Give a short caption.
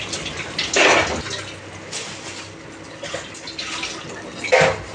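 Stainless steel cookware clanking: a steel strainer bowl of chicken set on a steel pot of rice and moved about.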